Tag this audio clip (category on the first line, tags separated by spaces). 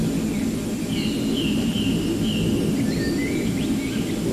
Soundscapes > Nature
data-to-sound Dendrophone raspberry-pi soundscape nature alice-holt-forest artistic-intervention weather-data natural-soundscape sound-installation